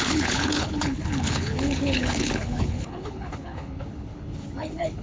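Glass nail-polish bottles clinking and rattling as a hand rummages through a heap of them, with people talking in the background; the clinking stops about two and a half seconds in.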